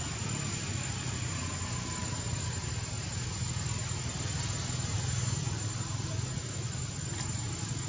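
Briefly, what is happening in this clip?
Steady outdoor background noise: a low, even rumble under a thin, steady high-pitched whine, with no distinct calls or impacts.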